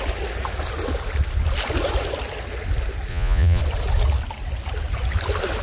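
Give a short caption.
Wind gusting on the microphone over small Baltic waves lapping and washing among pebbles on the shore.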